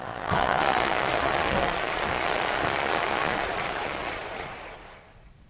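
A large audience laughing and applauding at the punchline of a comedy routine. The sound swells about half a second in and fades away near the end.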